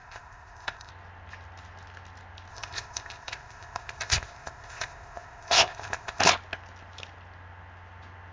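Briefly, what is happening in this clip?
A foil trading card pack wrapper crinkling and tearing open in gloved hands: a run of crackles.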